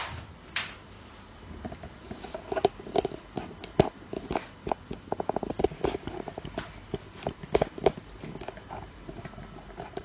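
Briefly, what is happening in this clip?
Handling noise close to the microphone.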